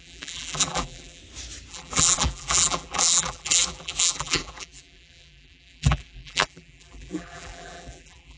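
Hand socket ratchet clicking in quick runs as it turns the 10 mm nut on a car battery's negative terminal clamp, loudest about two to four and a half seconds in, with two more single clicks about six seconds in.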